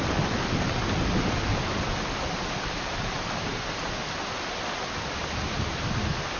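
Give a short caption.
Steady hiss of heavy rain.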